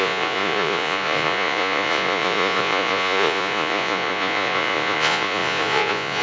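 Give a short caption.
Wood lathe running with a hand-held tool scraping against a spinning wooden spindle, giving a steady dense scraping over the lathe's hum.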